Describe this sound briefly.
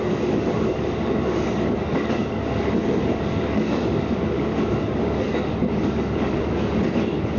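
KiHa 220 diesel railcar running along the track, heard from inside the cab: steady engine and wheel noise, with occasional clicks as the wheels cross rail joints.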